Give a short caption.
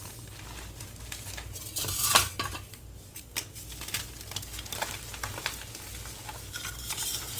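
Homemade gym chalk (chalk, cornstarch, acetone and citric acid) being crushed and rubbed between bare hands: soft crumbling and hissing swishes of powder.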